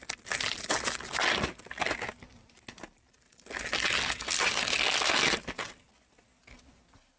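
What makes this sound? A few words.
card pack wrapper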